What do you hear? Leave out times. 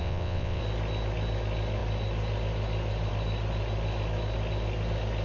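Engine idling steadily.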